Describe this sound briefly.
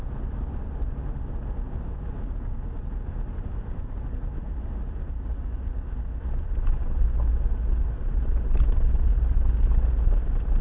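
Car driving along a narrow lane, heard from inside the cabin.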